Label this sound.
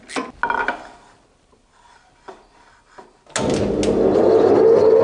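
thickness planer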